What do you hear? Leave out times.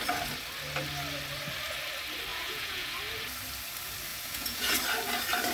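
Thick spice paste frying and sizzling in a black pan, stirred and scraped with a metal spatula.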